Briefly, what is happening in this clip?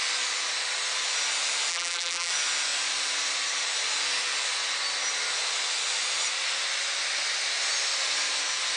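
Angle grinder mounted in an All American mower blade sharpener, running continuously as it grinds the edge of a steel mower blade: a steady high grinding hiss over the motor's whine.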